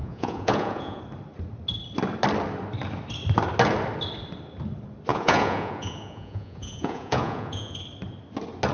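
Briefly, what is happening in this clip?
Squash ball struck back and forth in a rally.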